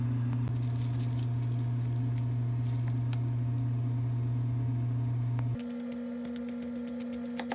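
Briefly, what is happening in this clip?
A steady low hum from a running kitchen appliance motor.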